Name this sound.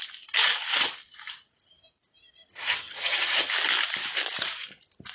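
footsteps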